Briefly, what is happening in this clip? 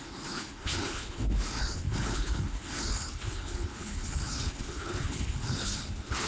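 Heavy breathing and irregular footsteps of someone walking uphill on foot.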